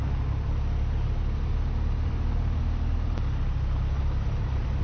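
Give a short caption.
BMW R 1250 GS boxer-twin motorcycle engine running steadily at riding speed on a gravel road, heard as an even low rumble from the bike-mounted camera.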